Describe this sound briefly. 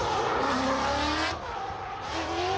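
Drift car sliding sideways with its tyres squealing and smoking, the engine revving up and down in pitch throughout.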